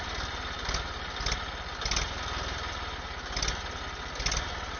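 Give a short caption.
Tractor engine running steadily.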